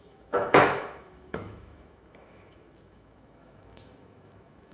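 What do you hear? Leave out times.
Handling noise from taking apart a 9 V battery, its small foil-wrapped cells and a pair of pliers worked by hand on a wooden table.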